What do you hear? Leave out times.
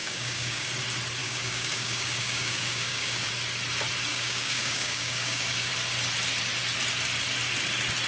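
N-scale model train running along the layout track.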